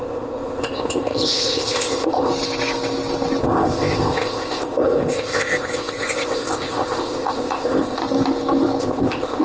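Oil sizzling in a non-stick frying pan as spoonfuls of grated-carrot batter fry, starting about half a second in. A metal spoon clinks and scrapes against the pan now and then, over a steady low hum.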